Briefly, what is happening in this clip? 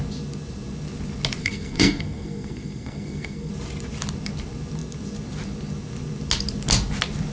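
Small, sharp metal clicks and taps from a Colt 1911 pistol as its slide stop is worked back in past the spring-loaded plunger.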